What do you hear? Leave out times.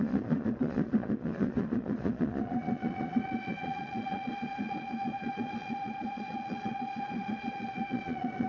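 Steam locomotive running with a rapid, even beat.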